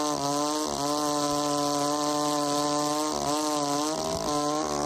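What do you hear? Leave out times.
Husqvarna 372 two-stroke chainsaw, fitted with a modified exhaust, held at full throttle while cutting through a large log. The engine note stays high and steady.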